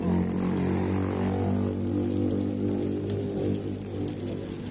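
A motor vehicle engine running close by with a steady hum, its pitch wavering slightly about one and a half seconds in.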